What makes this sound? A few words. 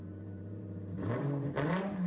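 car engine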